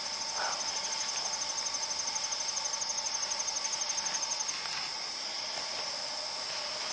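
Night chorus of crickets and other insects: a steady high chirring, with a faster pulsing trill over it that stops about four and a half seconds in, and a lower, steadier drone beneath. A short, faint sound breaks in once about half a second in.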